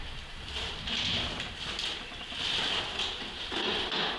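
Handling noise from a mini split's plastic indoor wall unit being lifted up against the wall toward its mounting bracket: rubbing and scraping, with two sharper knocks close together near the end.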